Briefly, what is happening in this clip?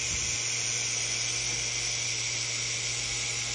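Handheld 1000 W laser welder welding a seam on 2 mm stainless steel sheet: a steady hiss from the welding head, with a low steady hum underneath.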